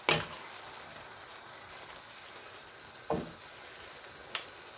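A spatula knocking against a metal wok of stir-fried noodles: a sharp knock just after the start, another about three seconds in, and a faint tap a second later, over a low steady hiss.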